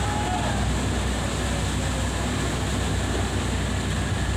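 Steady mechanical drone with a constant rushing noise over it, unchanging throughout.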